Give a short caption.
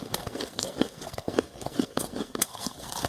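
Close-miked chewing and crunching of powdery freezer frost: a dense, irregular run of crisp crackles, with a metal spoon scooping through the frost in a steel bowl.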